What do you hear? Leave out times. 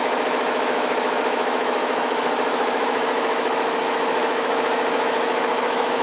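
Multi-head computerized embroidery machine stitching at high speed, its heads and needles running steadily with an even mechanical noise and a faint steady hum.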